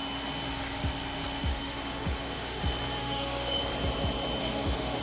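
Pressure washer running steadily, its motor and pump giving a constant hum with a high whine, while the jet hisses against a car wheel and tyre. A soft knock repeats roughly every half second or so.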